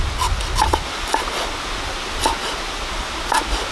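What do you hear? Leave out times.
Cleaver slicing on a wooden chopping block.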